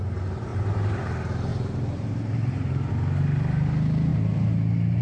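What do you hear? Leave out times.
A motor vehicle's engine.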